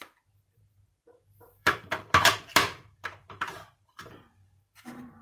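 Plastic spice dispensers handled over a small glass bowl: a quick run of sharp plastic knocks and clicks about two seconds in, then a few lighter clicks.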